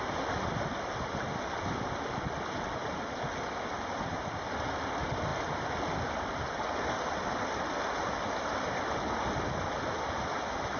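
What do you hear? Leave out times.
River water rushing and churning around wooden posts, a steady rushing noise.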